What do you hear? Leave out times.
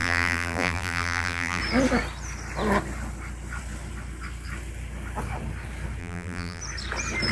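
Ducks quacking.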